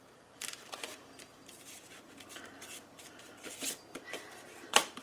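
Paper and cardstock rustling and sliding as hands press down a glued flap and move pieces on a countertop, with a few light taps and one sharp tap near the end.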